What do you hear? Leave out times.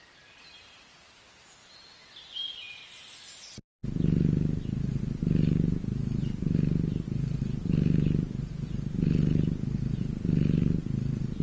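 Songbirds chirping in three short bursts over a faint background hiss.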